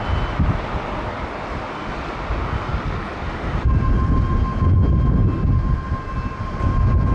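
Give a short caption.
Jet airliners on their landing roll under heavy wind rumble on the microphone. First comes a Boeing 737's engine noise.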